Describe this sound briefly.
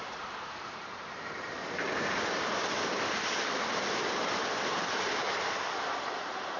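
Two electric passenger trains passing close by. The first, a red electric locomotive hauling passenger coaches, runs past with a steady rushing rumble and a faint ringing of wheels on rail.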